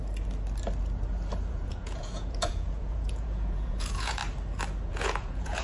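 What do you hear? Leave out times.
Close-up eating sounds: a person chewing and crunching food, with many small sharp clicks and taps of a metal spoon against a metal pan, over a steady low hum.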